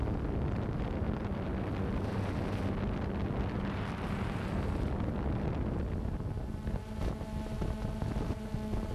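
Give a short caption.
DJI Phantom 2 quadcopter's motors and propellers buzzing, heard from the camera riding on the drone, with wind rushing over the microphone.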